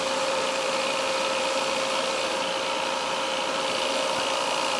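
Appion G5 Twin refrigerant recovery machine running steadily, its compressor pulling R-410A out of an air conditioner: a constant hum with a clear mid-pitched tone.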